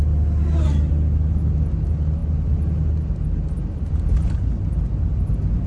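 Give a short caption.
A car driving on a paved road, heard from inside the cabin: a steady low drone of engine and tyre noise.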